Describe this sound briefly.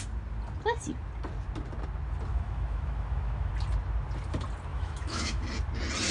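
A black vulture bathing in a shallow plastic kiddie pool: irregular splashes and drips of water as it dips and moves in the water.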